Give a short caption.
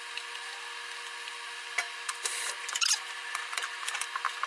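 Hand vegetable peeler scraping the skin off potatoes, with peelings and pieces knocking against a stainless steel pot.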